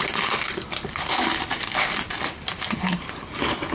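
Plastic wrapper of an Umaibo corn puff stick crinkling and tearing as it is opened by hand, an irregular crackle that is busiest in the first couple of seconds.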